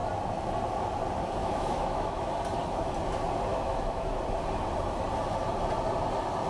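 Steady, loud roar of gas burners firing under a row of clay pots, with a couple of faint clinks of utensils against the pots about one and a half and two and a half seconds in.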